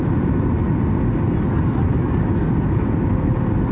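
Steady cabin noise of a Boeing 737 MAX 8-200 climbing after takeoff, heard from a window seat beside the wing: a low, even rumble from its CFM LEAP-1B engines and the rushing air, with a faint steady hum on top.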